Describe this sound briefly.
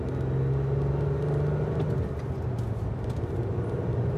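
A motor vehicle running: a steady low engine hum over road noise.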